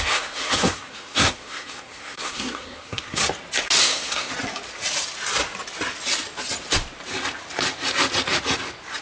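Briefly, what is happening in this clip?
Dry fallen leaves rustling and crunching as they are swept aside by gloved hands, with irregular sharp knocks of stones being set down among them.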